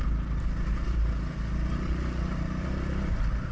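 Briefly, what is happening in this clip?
Dirt bike engine running under riding load, its note rising and falling with the throttle, with clattering from the bike over the rough dirt track.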